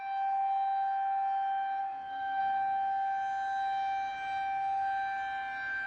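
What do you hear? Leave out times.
Federal Signal 2001-SRNB rotating outdoor warning siren sounding a steady alert tone for a routine test: one unchanging pitch that swells and fades as the rotating horn sweeps toward and away.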